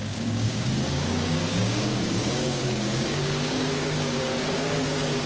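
Supercharged mini rod pulling tractor's engine revving up about half a second in as the tractor launches, then running hard at high revs, pulling the sled.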